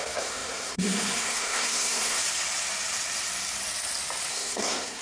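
Shrimp frying in margarine and Sprite in a wok, a steady sizzle that steps up abruptly about a second in. A couple of sharp knocks near the end.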